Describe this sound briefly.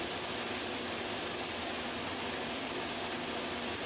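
Blower door fan running steadily, holding the house depressurized for a single-point air-leakage reading at 50 pascals.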